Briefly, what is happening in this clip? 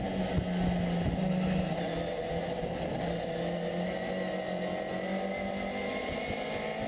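Race pickup truck's engine heard from inside the cab at racing speed. The pitch climbs under acceleration and drops back at each gear change or lift, several times over, with road and wind noise underneath.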